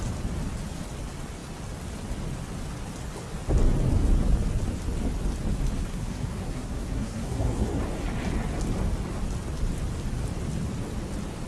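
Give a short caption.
Heavy rain falling steadily, with thunder rumbling low several times.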